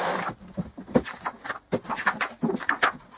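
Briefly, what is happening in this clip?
A hardboard back panel being handled and laid onto a white particleboard IKEA Hemnes bed frame part.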